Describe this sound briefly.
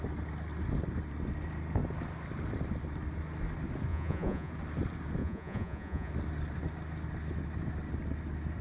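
Yamaha outboard motor running steadily under way, its hum mixed with wind buffeting the microphone and water rushing past the hull. Scattered sharp knocks of the hull slapping the waves.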